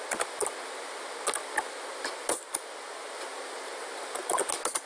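Keystrokes on a computer keyboard: a few separate taps, then a quick run of clicks near the end.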